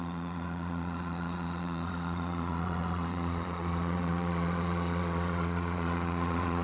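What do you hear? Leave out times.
Kubota M6240SUH tractor's diesel engine running steadily under load as it pulls a rotary tiller through a flooded paddy.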